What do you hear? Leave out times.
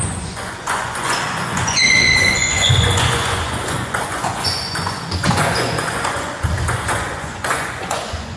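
Table tennis balls being played: many short, high-pitched pings of celluloid balls off bats and tables at an uneven pace, from several rallies overlapping.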